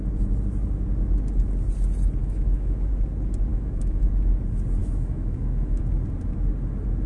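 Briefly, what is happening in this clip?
Steady low rumble of a car's engine and tyres on the road, heard from inside the cabin while driving.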